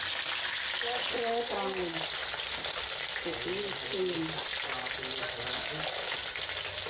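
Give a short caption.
Fish pieces frying in oil in a steel wok, with a steady sizzle. A metal spatula scrapes and clicks against the wok as the fish is turned.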